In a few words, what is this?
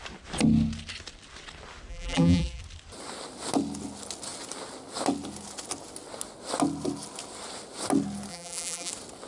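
axe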